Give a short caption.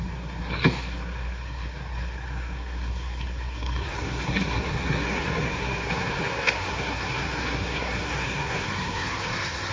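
Kubota M6040 tractor's diesel engine running steadily as it pulls a disc harrow through the soil. It fades and grows again as the tractor moves off and comes back.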